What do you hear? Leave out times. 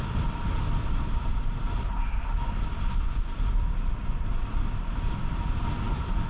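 A snowboard's base and edges scraping and hissing across groomed snow, with wind rushing over the microphone as the rider descends.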